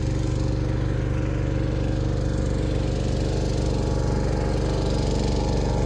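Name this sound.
tractor engine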